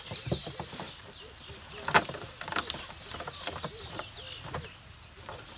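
Fresh weeds, grass and leaves rustling and crackling as hands pack them down into a plastic compost bin, with a sharper crackle about two seconds in.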